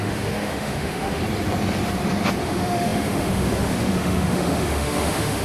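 Steady low rumble of city street traffic, with a wavering engine hum underneath, and a single sharp click about two seconds in.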